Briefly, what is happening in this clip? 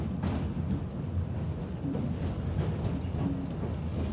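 Tatra T6A5 tram running along the track, heard from inside the passenger cabin: a steady low rumble of wheels on rail, with a few faint clicks as the wheels pass rail joints.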